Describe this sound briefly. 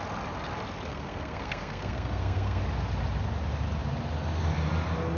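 A car driving close alongside.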